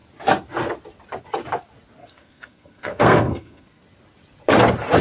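Knocks and clatter of utensils and a whole roast duck against a disposable foil roasting pan as the duck is lifted and turned over: a few light knocks, one louder thump about three seconds in, then a run of rattling near the end.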